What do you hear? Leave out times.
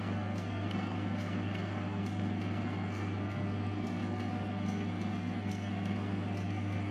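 Motor-driven sectioned engine display running, a steady electric hum with a regular light ticking from its moving mechanism.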